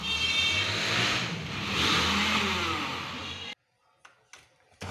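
Electric food chopper motor running as it grinds boiled chana dal, cutting off suddenly after about three and a half seconds and starting again near the end.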